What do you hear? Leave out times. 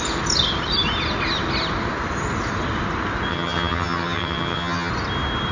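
Outdoor ambience with small birds calling.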